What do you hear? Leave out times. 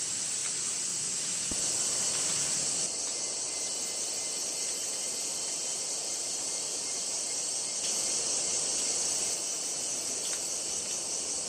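Steady high-pitched drone of a rainforest insect chorus. It steps up and down in level a few times, and there are a couple of faint clicks.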